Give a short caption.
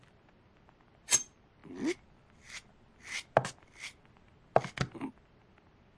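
Sparse small clicks, taps and short scrapes.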